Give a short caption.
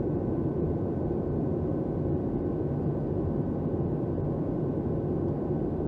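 Steady cabin noise of a Boeing 737-700 in flight: an even rumble of airflow and its CFM56-7B engines, with a faint steady whine over it.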